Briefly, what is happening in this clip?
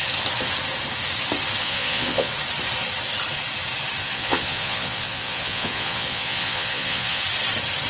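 Thick mutton masala sizzling steadily in oil in a pan while a wooden spoon stirs it. Several short scrapes and taps of the spoon against the pan stand out.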